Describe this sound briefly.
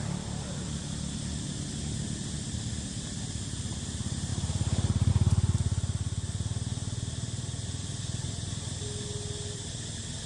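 Steady high-pitched drone of insects, with motorbike engines passing on a road.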